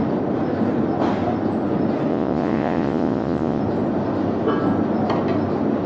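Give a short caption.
Laboratory water bath running at 42 °C during a heat shock, a loud, steady mechanical noise, with a few sharp knocks as tubes are handled in it.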